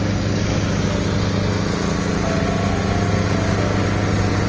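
Heavy demolition machinery running: an excavator's diesel engine holds a steady low drone over a constant hiss.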